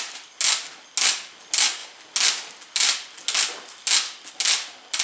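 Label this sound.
toy gear mechanism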